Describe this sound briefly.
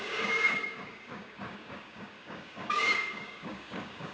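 WD Austerity steam locomotive 90775 working a goods train towards the camera, its exhaust beating in an even rhythm, with steam hissing, that grows louder and a little quicker as it nears.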